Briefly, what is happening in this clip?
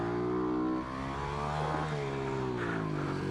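Pit bike's single-cylinder four-stroke engine revving up and down as it is ridden hard around a tight track, its pitch rising on the straights and dropping into the corners.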